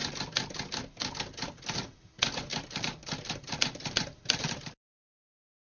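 Typewriter keys clacking in a rapid run of strikes, with a short pause about two seconds in, then more typing that cuts off about four and a half seconds in.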